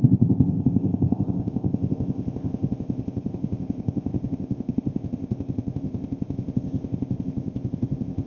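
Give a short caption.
A small motorboat engine running with a fast, steady putter.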